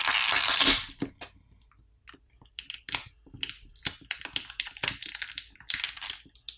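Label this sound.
adhesive tape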